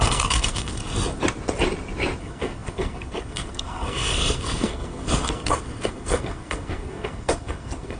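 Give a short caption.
Close-up crunching and chewing of a deep-fried chicken drumstick's crisp battered crust.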